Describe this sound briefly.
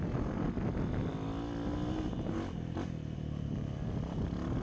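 Dirt bike engine running and revving as it is ridden over a trail, its pitch rising and falling again and again with the throttle.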